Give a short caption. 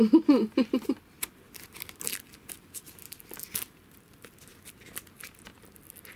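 Clear plastic wrap being torn and peeled off a Blu-ray case, crinkling. A few scattered clicks and rustles come first.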